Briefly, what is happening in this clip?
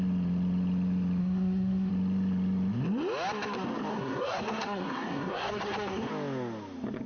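Lamborghini Aventador's V12 engine with a Novitec exhaust, revved hard while standing: a run of quick blips rising and falling.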